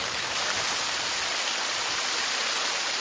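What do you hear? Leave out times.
Water fountain running: many thin jets from a bronze sculpture fountain spraying and splashing into its basin, a steady, even hiss of falling water.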